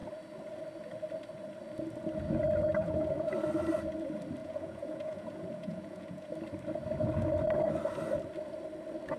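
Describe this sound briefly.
Scuba breathing heard under water.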